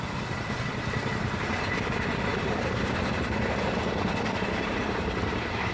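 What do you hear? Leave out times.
Passenger train approaching fast and passing close.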